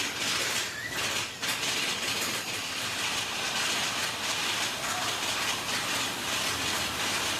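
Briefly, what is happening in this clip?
Mine-train roller coaster cars running along the track, a loud steady rattle and rumble heard from a rider's seat.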